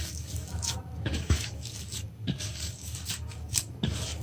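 Hands squishing and kneading a moist cutlet mixture of mashed potato, shredded chicken and chopped onion on a steel plate, in irregular rustles and squelches with a soft knock about one and a half seconds in.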